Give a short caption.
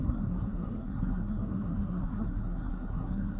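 40-horsepower outboard motor idling steadily, a low even rumble.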